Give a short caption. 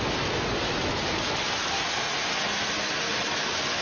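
Loud, steady noise of almond roasting machinery running, an even whooshing hum with no clear beat.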